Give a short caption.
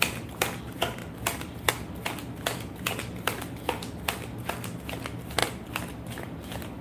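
Tarot cards being shuffled by hand.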